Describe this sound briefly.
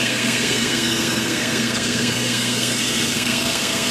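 Claas Jaguar 965 forage harvester running steadily under load while chopping maize: a steady engine drone under a strong hiss from the chopper and crop flow.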